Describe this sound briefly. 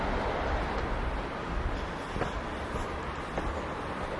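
A steady outdoor rush of distant city traffic and river, with some wind buffeting the microphone.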